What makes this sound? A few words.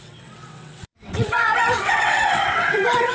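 rooster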